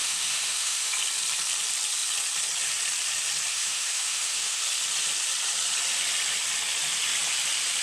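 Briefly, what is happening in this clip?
Raw chicken pieces sizzling in a hot pan with garlic and onion: a steady frying hiss.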